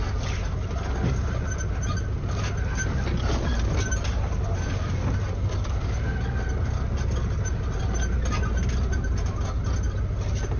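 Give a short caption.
Side-by-side UTV driving along a rough trail, its engine running steadily, with frequent short rattles and knocks from the vehicle over the uneven ground.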